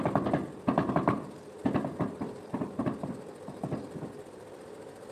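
A mason's trowel chopping and working a heap of cement mortar on the floor: five quick bursts of rapid strokes over about four seconds.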